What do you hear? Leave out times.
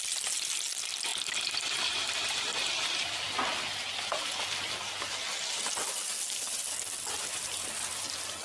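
Rice-flour and jaggery batter deep-frying in hot oil in a clay kadai.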